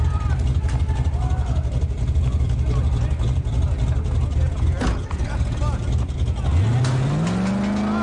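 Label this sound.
telephone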